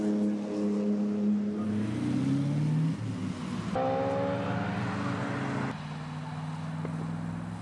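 Sports car engines in short edited clips: a steady engine note that rises as the car accelerates, a sudden cut to another engine climbing in pitch, and another cut to a steady engine note as an AC Cobra replica kit car drives along the circuit.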